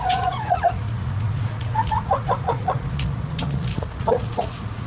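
Jersey Giant chickens clucking close up: a drawn-out call at the start, a quick run of short clucks about two seconds in, and two louder clucks just after four seconds, over a low steady hum.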